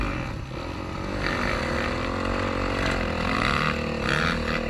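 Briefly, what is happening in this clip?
Dirt bike engine running hard, its pitch rising and falling again and again as the throttle opens and closes, heard from on the bike itself.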